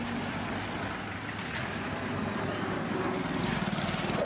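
Engine and road noise of a moving vehicle, steady and loud, with a small motorcycle engine passing close by and the sound growing louder near the end.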